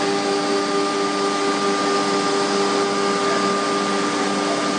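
2007 MultiCam 5205 CNC router cutting grooves in a wood sheet, its spindle running under load while the dust-collection hose at the cutter draws air. The sound is a steady machine whine of several tones over an even rush of air.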